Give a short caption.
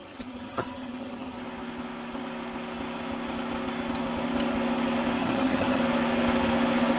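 A few light clicks.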